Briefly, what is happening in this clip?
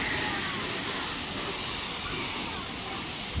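JR Freight EF210 electric locomotive passing at speed under load.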